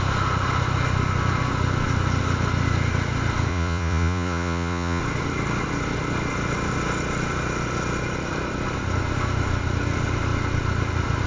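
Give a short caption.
Motorcycle engine running while riding.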